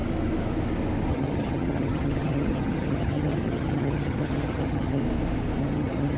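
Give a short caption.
Inside a moving double-decker bus: a steady low rumble of engine and road noise.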